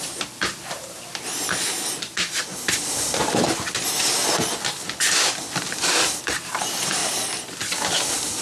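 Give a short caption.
Hands kneading sticky whole-wheat bread dough on a pastry mat. Faint, irregular pats, rubs and short sticky peeling rustles come as the dough is pressed, folded and pulled off the mat.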